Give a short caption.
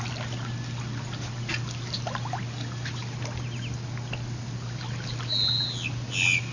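Pool water trickling and splashing over a steady low hum.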